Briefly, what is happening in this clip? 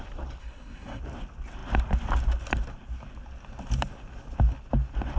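Dirt bike engine running as the bike rides over a snowy trail, with wind buffeting the microphone and repeated knocks and clatter from the bike over bumps.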